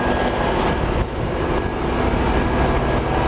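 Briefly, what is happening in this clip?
Large engine-generator set running steadily on biogas, a constant even engine hum.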